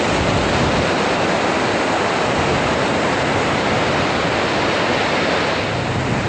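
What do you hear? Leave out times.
Steady rushing noise of wind and surf over open sea, with a low hum coming and going.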